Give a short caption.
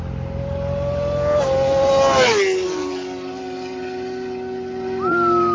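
C6 Corvette's LS3 V8 with aftermarket heads and cam at full throttle, its pitch climbing through several gear changes as it approaches.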